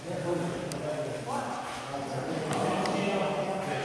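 Background chatter of several people talking at once in a large hall, with two short sharp clicks, one about a second in and one near the end.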